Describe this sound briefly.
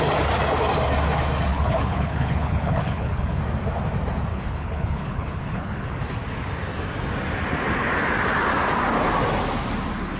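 JR Kyushu KiHa 66/67 two-car diesel railcar passing.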